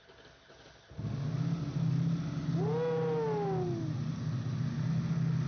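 Ducati Streetfighter V4 SP's 1,103 cc Desmosedici Stradale V4 starting: a second of cranking, then it catches about half a second in and idles loud and steady, with a brief whine rising and falling about two and a half seconds in. The loud clattering idle, dry clutch rattle included, sounds like a broken engine but is normal for this dry-clutch Ducati.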